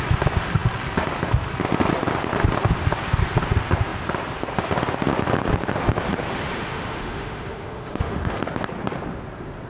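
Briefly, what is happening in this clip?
Fireworks display: a dense, continuous crackle of many small pops.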